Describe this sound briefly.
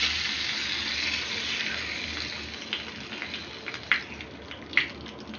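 Hot tadka (mustard seeds, cumin, hing, dried red chillies and curry leaves) sizzling as it hits the watery fermented rice in a clay pot.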